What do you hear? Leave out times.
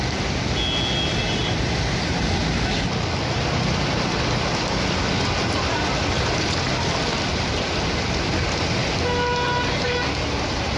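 Traffic on a flooded road: a steady wash of noise with vehicle horns tooting briefly several times.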